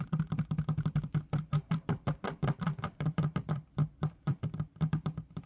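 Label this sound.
finger tapping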